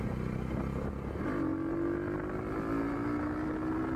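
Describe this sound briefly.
Bajaj Pulsar NS200's single-cylinder engine running through a custom aftermarket exhaust on the move, with a deep bassy note.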